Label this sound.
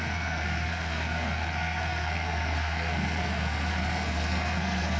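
tractor engine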